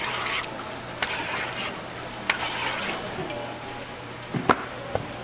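A few sharp clicks and knocks over a low steady hum, the loudest just before four and a half seconds in.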